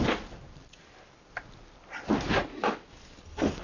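Handful of short, irregular knocks and thumps, the loudest right at the start and a cluster of them near the end.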